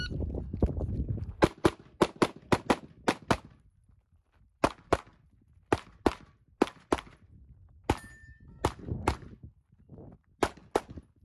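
Shot timer's start beep, then a handgun course of fire: strings of rapid pistol shots, mostly in quick pairs, with a pause about three and a half seconds in between positions.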